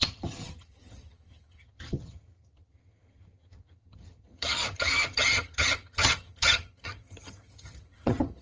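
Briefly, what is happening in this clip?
Workshop handling of pine frame strips and a locking C-clamp on a workbench: scattered knocks, rubs and clicks.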